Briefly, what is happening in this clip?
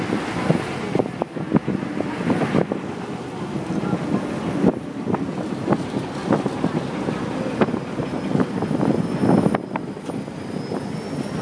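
River ferry's engine running steadily under way, with wind buffeting the microphone.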